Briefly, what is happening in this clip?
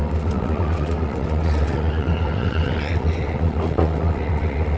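MR-class diesel multiple unit under way, its diesel engine running with a steady low drone.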